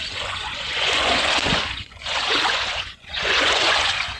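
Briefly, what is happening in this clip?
Small waves lapping at a lake shore.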